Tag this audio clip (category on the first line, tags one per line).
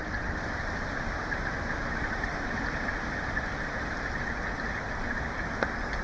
Soundscapes > Nature
weather-data
modified-soundscape
soundscape
natural-soundscape
field-recording
nature
sound-installation
phenological-recording
raspberry-pi
alice-holt-forest
Dendrophone
artistic-intervention